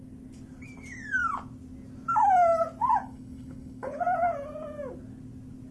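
Chihuahua puppy whining and howling: three drawn-out calls, the first falling sharply in pitch, the second dipping and lifting again, the third a lower arching howl about four seconds in.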